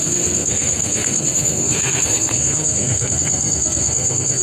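A cricket chirping in a steady, high-pitched, rapidly pulsing trill, with a few faint clicks.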